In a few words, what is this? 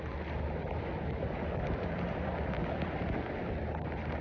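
floodwater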